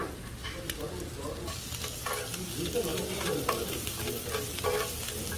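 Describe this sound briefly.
Pork sizzling on a hot grill.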